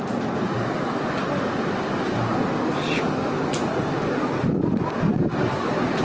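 Steady outdoor wind noise on the microphone, with a faint click a little before four seconds and a brief low rumble about five seconds in.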